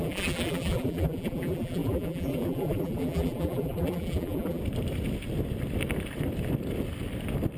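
Mountain bike descending a dirt trail at speed: a steady low rush of wind buffeting the microphone and tyres rolling over the dirt, with scattered clicks and rattles from the bike going over bumps.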